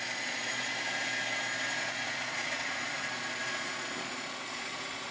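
Small electric food chopper's motor running steadily, its blades chopping onion and garlic. The sound eases a little quieter near the end as the contents get chopped fine.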